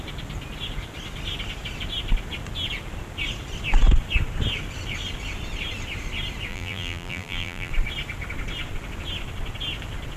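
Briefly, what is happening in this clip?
Pileated finches calling: a steady stream of short, high, downward-sloping chirps.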